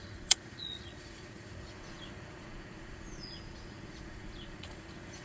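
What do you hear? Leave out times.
Outdoor pond-side background.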